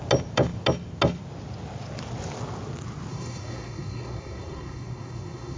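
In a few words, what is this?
hammer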